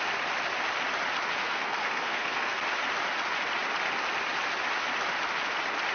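Large concert-hall audience applauding steadily: a dense, even wash of clapping.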